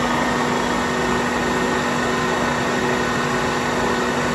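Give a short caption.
Union BFT 90 CNC table-type horizontal boring and milling machine running under power: a steady machine hum with one constant tone.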